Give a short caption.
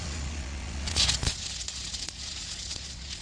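A steady low engine hum runs under stick-welding tack welds on steel.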